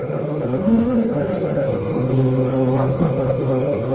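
Steady background electrical hum, with a low part that grows a little stronger about halfway through.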